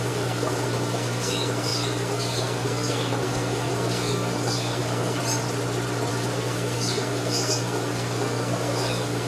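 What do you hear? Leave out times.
Steady hum of aquarium pumps and filters with water running and trickling, and faint brief high chirps scattered through.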